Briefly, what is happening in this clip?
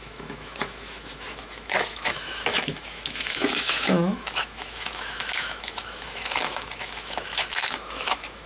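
Paper handling: irregular rustles, crinkles and light clicks as vellum flower stickers are peeled off their sheet and pressed down by fingers onto a paper planner page.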